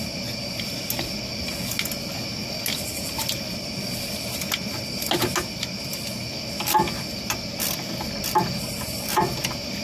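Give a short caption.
Ratchet wrench clicking in short, irregular strokes as the 10 mm bolts holding the power steering rack's heat shield are worked loose.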